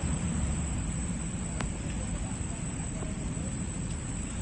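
Insects calling in a steady, unbroken high-pitched drone over a low rumble, with a faint click about one and a half seconds in.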